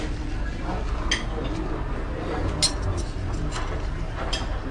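Cutlery clinking against a plate: a few sharp clinks spread apart over a steady background din.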